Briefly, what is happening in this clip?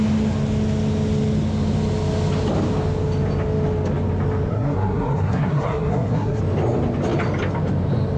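Hitachi amphibious excavator running steadily under working load as the boom and bucket move, with whining tones that come and go as the arm works and a few sharp knocks, about three in all.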